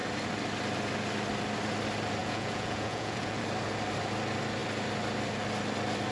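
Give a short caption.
Motorcycle engine running under way.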